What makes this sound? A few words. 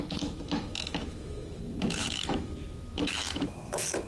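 ratchet wrench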